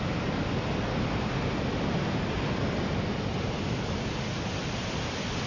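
Small waterfall cascading through a rocky channel between boulders: a steady, even rush of falling white water, heard close.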